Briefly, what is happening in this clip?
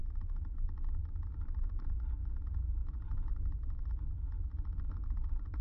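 Suzuki Jimny driving over a dirt road: a heavy low rumble of engine and tyres with constant rapid clicking and rattling and a steady whine.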